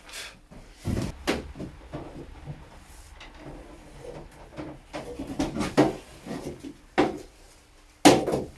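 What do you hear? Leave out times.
Irregular wooden knocks, thuds and rustling as things are handled and moved about on a workbench, with several sharp knocks; the planer's motor is not running.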